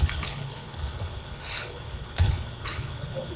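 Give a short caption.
Computer keyboard typing: irregular, scattered keystrokes.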